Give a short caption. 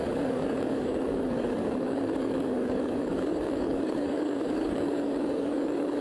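Airflow rushing over a hang glider and its wing-mounted camera in flight: loud, steady wind noise with a low hum that drifts a little in pitch.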